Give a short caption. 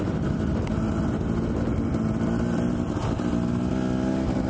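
Dirt bike engine running at low, steady revs, ridden slowly and gently on a flat front tire.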